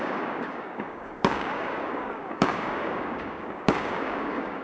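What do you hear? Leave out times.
Aerial fireworks bursting overhead.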